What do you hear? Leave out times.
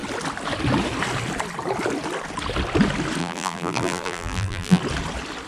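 Kayak paddle strokes splashing.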